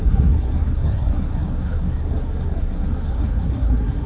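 Steady low rumble of a car's engine and tyres heard from inside the cabin as the car rolls slowly.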